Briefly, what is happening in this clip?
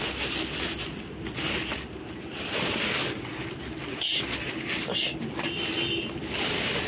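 Plastic bag rustling and crinkling as hands open it and handle the chunks of red khadi inside, with irregular crackles and a few short knocks.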